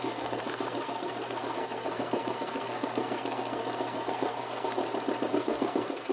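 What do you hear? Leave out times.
Kenmore 158.1914 sewing machine stitching continuously at a steady speed for free-motion embroidery: a fast, even run of needle strokes over the motor's hum.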